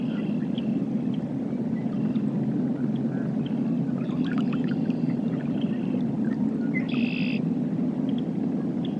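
Steady low outdoor rush of river ambience, with faint short chirps from distant birds scattered through, the longest about six and a half seconds in.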